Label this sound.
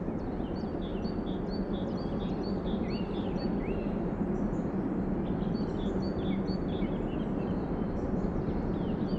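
birds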